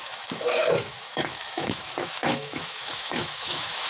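Onions and spices frying in oil in a wide metal pan, stirred with a metal spatula that scrapes and clicks irregularly against the pan. The sizzle grows louder near the end.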